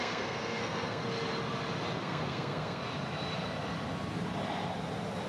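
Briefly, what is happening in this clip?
Boeing 757-232 jet airliner's Pratt & Whitney PW2037 turbofans at takeoff thrust.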